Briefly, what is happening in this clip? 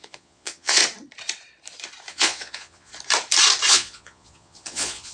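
A small cosmetics package, a glitter liquid eyeshadow trio, being forced open by hand.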